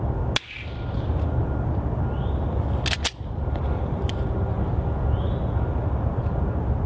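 Suppressed pistol with a Hush Puppy Model 1 silencer, firing subsonic 147-grain ammunition with the slide locked, fires one short report, the loudest sound here, with no action noise after it. About two and a half seconds later the locked slide is worked by hand: two sharp metallic clicks close together, then a smaller click a second after. A steady low background runs underneath.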